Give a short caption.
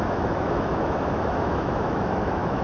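Rapids and waterfall on the Bow River rushing steadily: an even, unbroken wash of water noise at a constant level.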